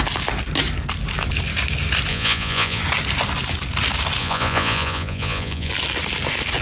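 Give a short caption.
Plastic bubble wrap crinkling and crackling as it is folded by hand around small crystals and cut with scissors.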